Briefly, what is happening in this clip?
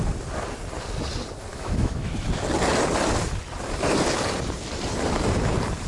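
Wind buffeting the microphone at skiing speed.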